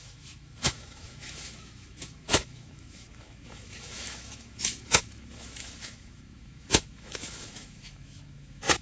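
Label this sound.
knocks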